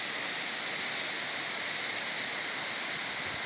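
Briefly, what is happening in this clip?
Broad, multi-tiered waterfall spilling over rock ledges into a pool: a steady, loud rush of falling water.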